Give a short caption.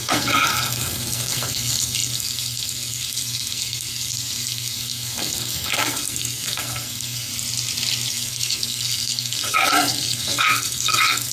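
Onion bits frying in hot bacon fat in a cast iron skillet, a steady sizzle. A metal slotted spoon clinks and scrapes now and then.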